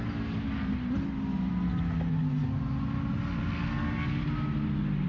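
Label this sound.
race car engine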